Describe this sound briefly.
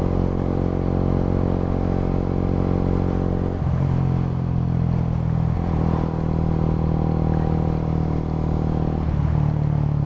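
Suzuki GSX-S125's single-cylinder 125 cc engine running on the move.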